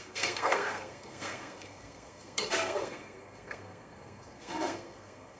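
Long metal ladle stirring matar paneer curry in a metal kadai, the gravy thinned with water just added. About four short scrapes and clinks of metal on the pan are heard.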